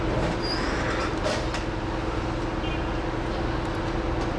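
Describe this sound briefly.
Kuo-Kuang MCI 96A3 coach idling while stopped in traffic, heard inside the cabin: a steady low drone with a constant hum tone.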